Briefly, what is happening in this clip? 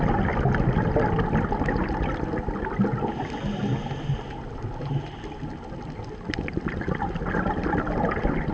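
Scuba diver breathing through a regulator underwater.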